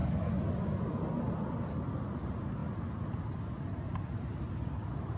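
Steady road traffic noise, a dense rumble and hiss of passing vehicles, with one faint click a little over three and a half seconds in.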